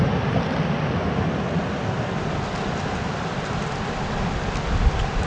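Steady rush of a shallow creek flowing over rocks and boulders, with a brief low thump about four and a half seconds in.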